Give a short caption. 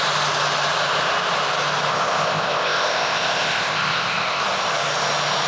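Airbus A320's twin CFM56 turbofans at taxi power.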